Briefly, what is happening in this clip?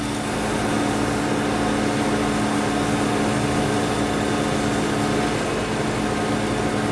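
A steady, low engine drone from the idling bucket truck and chipper. Cars pass on the road over it.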